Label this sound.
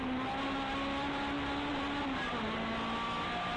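car engine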